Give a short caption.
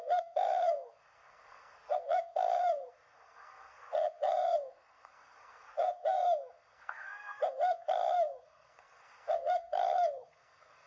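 Spotted dove cooing.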